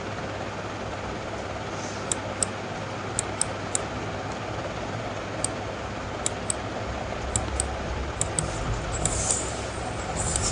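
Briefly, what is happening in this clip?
Computer mouse clicking now and then over a steady background hum.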